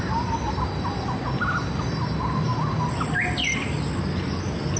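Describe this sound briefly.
Wild birds chirping and calling at intervals.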